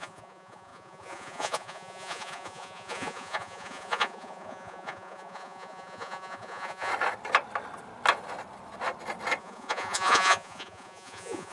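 Scattered metallic clicks and clinks of a clutch pulley tool and hand tools being worked loose from an alternator clutch pulley, coming thicker past the middle.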